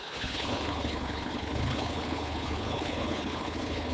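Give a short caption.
1959 Citroën 2CV's 425cc air-cooled flat-twin engine on a cold start with the choke pulled.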